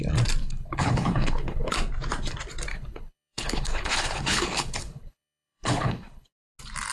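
Baseball trading cards being handled and flipped through by hand: quick, irregular clicking and slapping of card stock in short runs, with brief dead gaps between them.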